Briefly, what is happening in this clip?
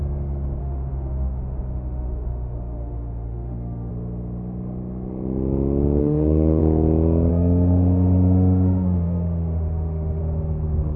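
BMW R nineT's air/oil-cooled 1170 cc boxer twin under way, heard from the bike.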